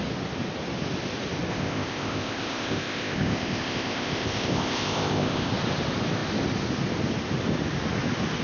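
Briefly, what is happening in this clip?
Steady rush of sea surf, with wind buffeting the microphone.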